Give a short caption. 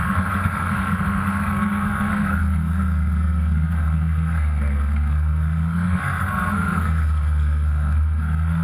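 Ski-Doo MX Z 500SS snowmobile's two-stroke twin engine running loudly at trail speed. Its pitch steps up and down a number of times as the throttle is eased and opened again.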